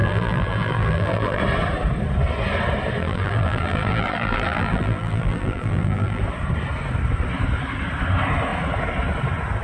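Boeing CH-47F Chinook tandem-rotor helicopter running: a dense, steady noise weighted to the low end, with a hiss that swells about three and a half to four and a half seconds in and again near the end.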